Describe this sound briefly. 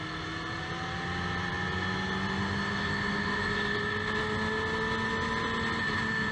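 Sport motorcycle engine heard from on board, accelerating hard out of a corner and down a straight in one long pull. Its pitch climbs slowly and it gets louder, with wind rushing past.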